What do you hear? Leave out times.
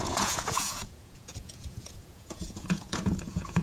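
A cardboard insert being worked out of a phone box.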